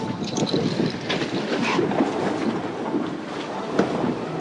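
Wind buffeting the microphone over the steady rush of a boat at sea, with a few light knocks.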